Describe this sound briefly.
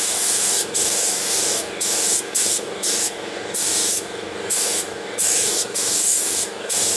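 Compressed-air paint spray gun hissing as it sprays paint onto the steel trailer. The trigger is let off many times, cutting the hiss for a moment each time. A steady hum runs underneath.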